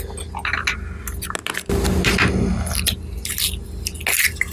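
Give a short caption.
Hands handling slime and a plastic bunny-shaped piping-bag holder: irregular sharp clicks, crackles and scratchy rustles, with a few dull thumps.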